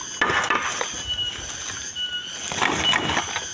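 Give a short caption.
Dry brush, stems and bamboo leaves rustling and cracking as they are pushed through by hand, with several sharp snaps of woody stems, mostly in pairs.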